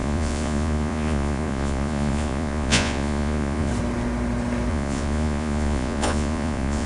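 Steady electrical hum over room tone, with two short clicks, the louder about two and a half seconds in and another about six seconds in.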